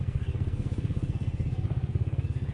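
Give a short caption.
A small engine running steadily with a fast, even low pulse.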